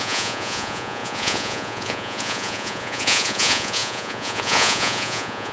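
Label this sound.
plastic packaging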